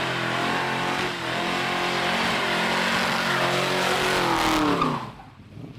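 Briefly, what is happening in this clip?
Car engines held at high revs during burnouts, the tyres spinning and squealing on the asphalt.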